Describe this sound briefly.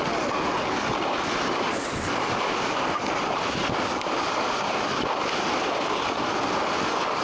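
A sled sliding over snow: a continuous scraping hiss of the sled running across the snow.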